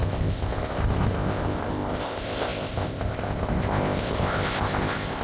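Wind buffeting the microphone: a steady, rough rush of noise, heaviest in the low end, that comes up just after the start and holds.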